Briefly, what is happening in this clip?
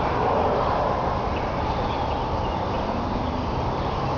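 Outdoor yard ambience.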